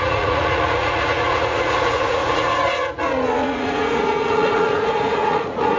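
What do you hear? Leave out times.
A VIA Rail GE P42DC locomotive's air horn sounds a long chord as the train approaches at speed, its pitch dropping as the locomotive passes.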